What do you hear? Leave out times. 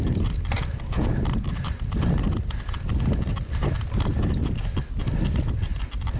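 Irregular knocking like a horse's hoofbeats over a steady low rumble.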